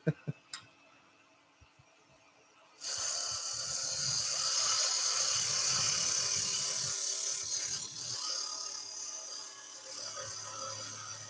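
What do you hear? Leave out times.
Woodturning tool cutting into a small piece of wood spinning on a lathe, a high, hissing cut that comes in three spells.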